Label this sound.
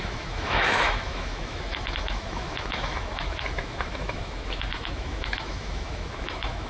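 clicks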